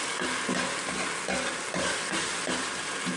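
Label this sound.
frying food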